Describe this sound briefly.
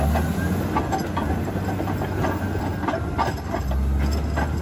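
Komatsu D85EX crawler dozer working on rocky ground: its diesel engine runs steadily under a clatter of steel tracks and knocking rock.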